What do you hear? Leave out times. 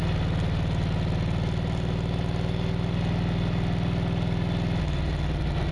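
1998 Harley-Davidson Road Glide's Evolution V-twin engine running under way on a winding road, recorded close up from the bike. The engine note shifts pitch several times as the throttle and gears change through the curves.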